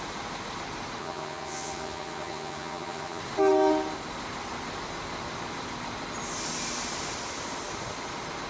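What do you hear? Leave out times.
ICR 22000 Class diesel railcar standing at the platform, its underfloor diesel engines idling with a steady hum.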